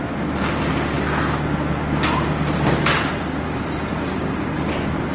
Soundscapes > Urban
A work crew demolishing a house. An excavator tears away at the structure as various other machines and trucks work to haul away the debris. Lots of crisp crunching. Eventually the excavator is able to push the house down while the other workers cheer and celebrate.
outside, crunch, wood, ambience, loud, urban, work, machinery, noise, city, crash, field-recording, destruction, bang, demolition